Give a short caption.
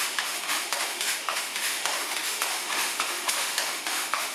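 Two metal spatulas scraping and tapping rapidly on a stainless steel ice-cream cold plate, working a thin layer of freezing pineapple ice cream base.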